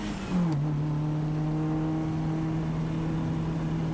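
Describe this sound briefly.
Honda Civic's naturally aspirated, low-compression D16 SOHC four-cylinder engine heard from inside the car at track pace. Revs climb.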